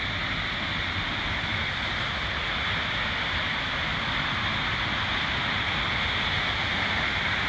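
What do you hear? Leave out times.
Waterfall rushing steadily, a continuous even noise of falling water picked up by a phone microphone.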